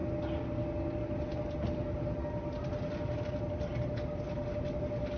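Jet airliner engines running at a distance: a steady low rumble with a constant whining tone held over it.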